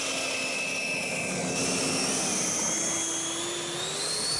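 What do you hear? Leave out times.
Radio-controlled model F-16 jet's engine running with a loud whine, the pitch rising as it throttles up for the takeoff run.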